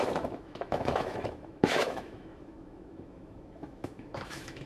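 Knife scraping diced red onion off a cutting board into a steel bowl of broccoli, with a sharp knock just under two seconds in and another short scrape a little after four seconds.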